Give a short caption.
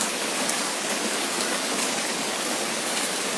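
Steady rain falling: an even hiss with scattered sharp taps of single drops, a few louder ones here and there.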